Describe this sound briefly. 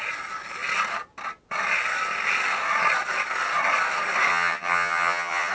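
Rapala ProSelect two-piece telescopic hand ice auger being cranked into lake ice, its blades cutting with a continuous grinding scrape.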